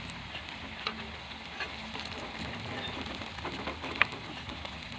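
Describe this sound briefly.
Cassava pieces deep-frying in hot oil in a metal wok, a steady sizzle, with sharp clinks of a metal spatula against the pan as the pieces are turned.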